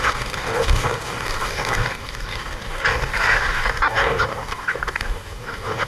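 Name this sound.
skis in snow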